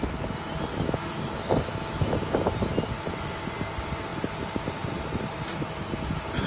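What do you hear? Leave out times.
International 4300 bucket truck running steadily with its aerial lift working as the lower boom is raised.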